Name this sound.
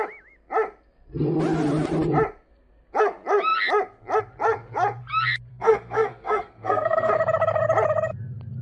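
dog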